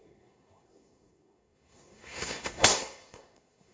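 A driver swung at about 107 mph clubhead speed: a whoosh building for just under a second, then a sharp crack as the clubhead strikes the teed golf ball, about three seconds in.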